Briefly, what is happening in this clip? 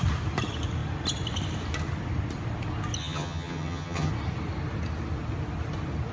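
Badminton rally: a string of sharp racket-on-shuttlecock hits.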